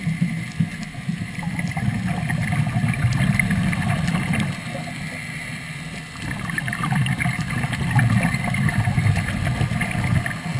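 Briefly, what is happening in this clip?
Underwater breathing through a third-lung hookah regulator.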